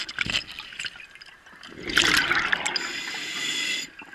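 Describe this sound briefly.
An underwater diver breathing through a scuba regulator.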